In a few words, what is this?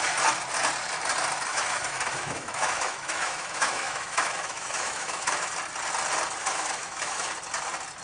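machinery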